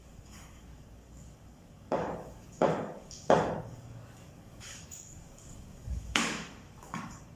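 Sharp knocks of a ball against a wooden cricket bat and a hard tiled floor during batting practice, ringing in the bare room. Three come in quick succession about two seconds in, then a louder one and a fainter one later.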